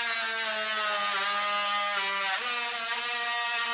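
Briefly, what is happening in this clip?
Oscillating multi-tool buzzing as its blade cuts a groove into hardwood floorboards along a seam, its pitch wavering with the pressure on the blade.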